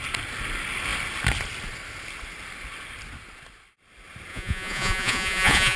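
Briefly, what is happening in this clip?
Whitewater rushing and splashing over a creek kayak's deck, heard from a deck-mounted camera, with sharp splashes and strikes from paddle strokes hitting the water.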